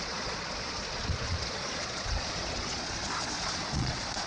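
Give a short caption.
Shallow, rocky mountain creek rushing and gurgling over stones, a steady flowing sound, with a few dull low thumps now and then.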